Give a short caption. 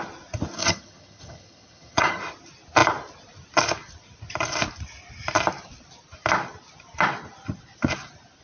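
Knife chopping onions on a cutting board.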